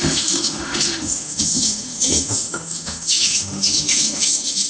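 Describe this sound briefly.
Tap water running and splashing in a sink as pieces of blanched pork belly are rinsed by hand, washing off the scum left from blanching. The flow is uneven, with spatters coming and going.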